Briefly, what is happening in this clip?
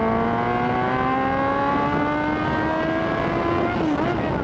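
Suzuki GSX750F inline-four with a full, muffler-less exhaust, accelerating, heard from on board.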